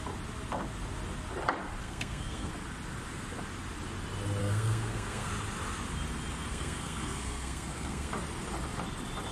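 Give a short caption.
Dense city traffic in a jam: cars, taxis and buses running together at low speed, with a few short horn toots and occasional clatters.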